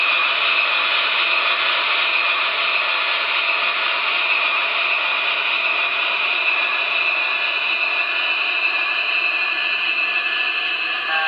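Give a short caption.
Sound system of an MTH HO-scale Union Pacific Veranda gas-turbine locomotive model playing its turbine sound: a steady high whine over a loud rush.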